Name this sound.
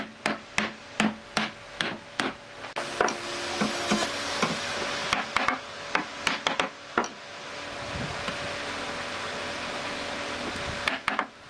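mallet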